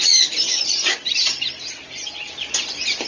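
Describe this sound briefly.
Many caged songbirds chirping and twittering at once, in short overlapping calls, with a few sharp clicks among them.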